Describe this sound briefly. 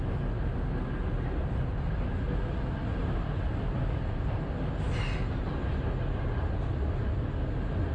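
Alishan Forest Railway train running, heard from the cab.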